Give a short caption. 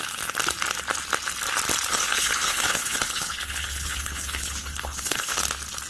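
Mustard seeds, dried red chillies and curry leaves frying in hot coconut oil in a small pan: a faint sizzle thick with fine crackles and pops that slowly dies down.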